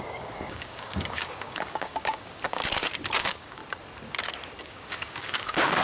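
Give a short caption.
Scattered light clicks and knocks.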